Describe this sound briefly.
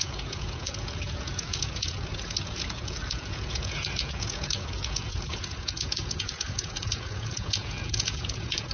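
Wood fire crackling.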